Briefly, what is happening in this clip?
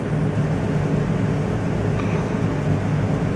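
Steady low hum with a faint hiss: continuous background room noise.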